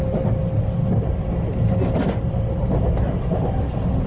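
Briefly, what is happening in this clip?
Train running, heard from inside a passenger car.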